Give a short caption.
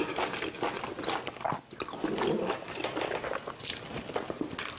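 Close-miked eating sounds: crunching and chewing of fried food with wet mouth clicks.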